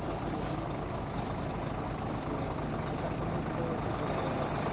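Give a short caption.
Parked fire engines' diesel engines idling steadily, a constant low hum with no siren sounding.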